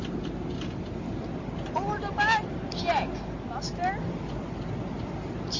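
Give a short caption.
Airliner cabin noise.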